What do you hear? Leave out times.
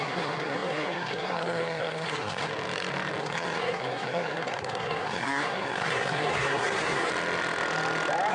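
Modified rice tractor engines running hard.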